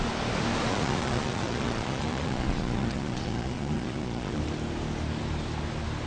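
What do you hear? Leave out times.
Steady rush of wind and surging inlet water, with a low, steady engine drone from a motorboat running across the inlet.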